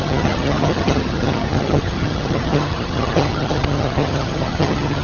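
Passenger train running on the rails, heard from on board: a steady low rumble of the wheels with sharp, irregular clacks as they cross rail joints.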